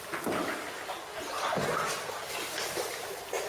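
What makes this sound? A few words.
canoe paddle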